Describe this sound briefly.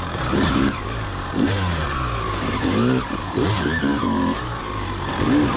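1999 Honda CR250R single-cylinder two-stroke dirt bike engine under throttle on rough trail.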